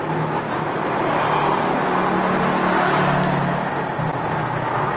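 Steady road traffic noise, the low hum of vehicle engines running continuously with no break.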